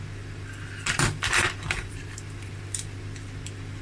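A quick cluster of sharp clicks and taps, about a second in, as small plastic model parts and a thin hobby tool are picked up and handled, then a couple of faint ticks.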